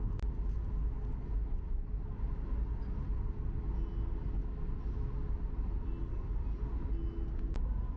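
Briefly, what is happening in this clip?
Cabin noise inside a Boeing 737 MAX 8 taxiing after landing. Its CFM LEAP-1B engines are at taxi power and its wheels roll on the taxiway, giving a steady low rumble with faint shifting engine tones.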